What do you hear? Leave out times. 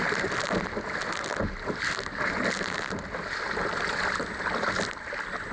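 Sea kayak driving through choppy waves: water rushing along the hull and splashing over the bow, with frequent sharp slaps as waves hit the boat.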